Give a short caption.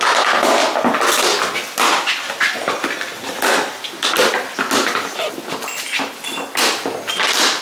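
Empty plastic bottle crackling and crinkling in irregular bursts as golden retriever puppies chew it and tug at it.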